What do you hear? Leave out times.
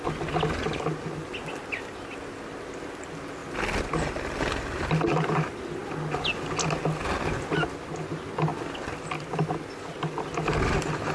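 European greenfinches feeding and squabbling at a dish of sunflower seeds: many sharp taps and clicks of bills on seeds and the metal dish, and of feet on the wooden perch. Louder flurries of wingbeats and scuffling come several times.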